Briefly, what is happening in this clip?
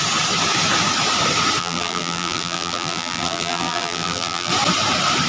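Waterfall pouring into a rocky pool: a steady rush of falling water.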